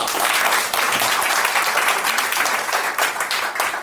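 Audience applauding, thinning out to a few separate claps near the end.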